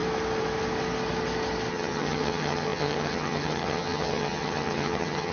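Gweike CO2 laser cutter running as it cuts plywood: a steady machine whir with one constant hum.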